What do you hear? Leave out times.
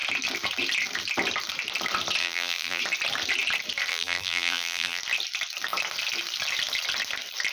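Cauliflower florets frying in hot mustard oil in a wok, a steady dense sizzle and crackle, with the clicks and scrapes of a steel spatula against the pan as the fried florets are lifted out.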